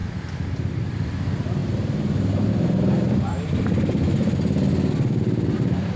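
A motorcycle engine running, growing louder from about one and a half seconds in and staying loud.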